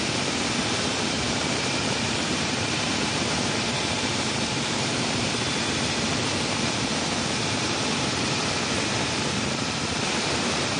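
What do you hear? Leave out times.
Wall saw cutting through a wall: a loud, steady grinding noise.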